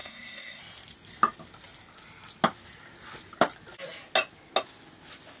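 A stirring utensil knocking against a metal cooking pot as a curry is stirred over a wood fire: about six sharp clinks at uneven intervals over a faint steady hiss.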